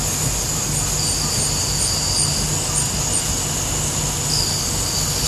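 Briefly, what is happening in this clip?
Evening insect chorus: a steady high-pitched trill.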